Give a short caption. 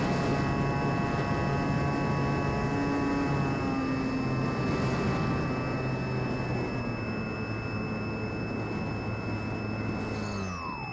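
RC airplane's motor and propeller heard through the onboard camera: a steady whine over wind rush.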